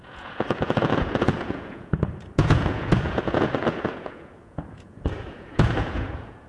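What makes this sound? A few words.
fireworks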